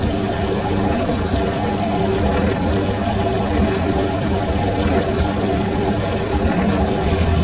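Benchtop drill press motor running steadily while a fine bit drills stitch holes through a leather sheath face. Its low hum grows stronger near the end.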